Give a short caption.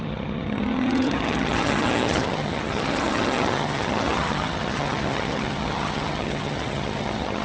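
Yamaha YZ450F's 450cc single-cylinder four-stroke engine, heard onboard, revving up and dropping back again and again as the bike is ridden hard on and off the throttle through corners. Several short gusts of rushing wind noise sweep over the microphone.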